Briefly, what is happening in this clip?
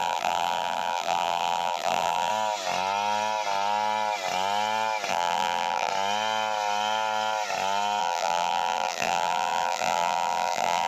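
Stihl 070 two-stroke chainsaw running hard while ripping a coconut palm log lengthwise.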